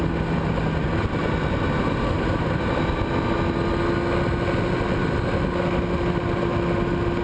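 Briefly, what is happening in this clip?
Motorcycle at speed heard from an onboard camera: a loud, steady rush of wind over the engine note. The engine tone holds steady.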